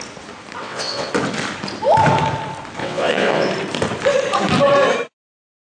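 Volleyball rally in a sports hall: several sharp hits of the ball, the loudest about two seconds in, followed by players shouting and calling. The sound cuts off abruptly a little after five seconds.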